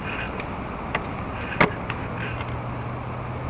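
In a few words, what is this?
airsoft gun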